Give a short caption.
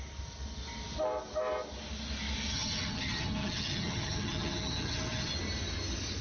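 Amtrak Capitol Limited passenger train passing at speed: the diesel locomotives' rumble grows as they approach.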